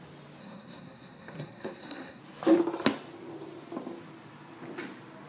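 A Cavalier King Charles Spaniel scuffling and pawing at a small toy on a fluffy bed and wooden floorboards: scattered soft taps and thumps, the loudest cluster about two and a half seconds in.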